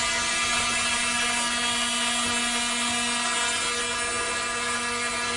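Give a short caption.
Small hobby servo motors of an InMoov robot head, buzzing and whirring steadily.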